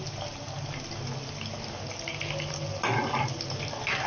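Battered chicken pieces deep-frying in oil in a kadai on low heat, a faint steady sizzle. About three seconds in, and again about a second later, a spatula scrapes briefly through the pieces as they are stirred.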